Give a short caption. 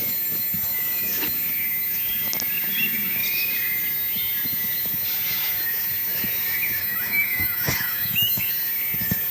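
Dawn chorus of many songbirds singing at once, overlapping high chirps, whistles and trills over a steady hiss.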